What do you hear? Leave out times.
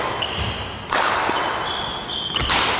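Badminton rally on a wooden gym court.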